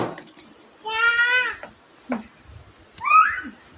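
A small child's high-pitched calls: one held, slightly falling call about a second in, then a shorter rising cry near the end, the child shouting because he wants to be taken out too. A sharp knock comes just at the start.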